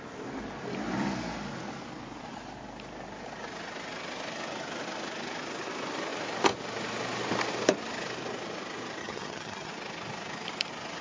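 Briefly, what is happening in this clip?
Mitsubishi Pajero's 2.8-litre turbo diesel idling steadily, heard from inside the cabin, with a few sharp clicks and knocks from handling the interior and doors.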